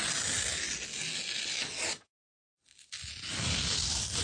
PAPRRip -gs-
Ripping, tearing paper
Recorded on t.bone EM-700 stereo pair microphones into Zoom H4n Pro Black.
paper, paper-rip, paper-tear, paper-tears, rip, ripping-paper, tear, ucs, universal-category-system